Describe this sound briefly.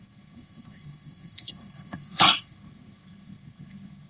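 Scattered sharp clicks from a computer mouse and keyboard, about eight in all.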